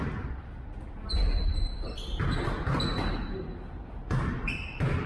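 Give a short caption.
Basketball bouncing on an indoor gym floor in irregular thuds, mixed with short high sneaker squeaks and players' voices echoing in a large hall.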